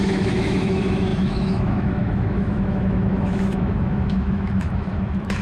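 Cheap baitcasting reel cranked steadily on a retrieve, its gears giving a steady, rough whir that the owner says sounds terrible, like it needs oil.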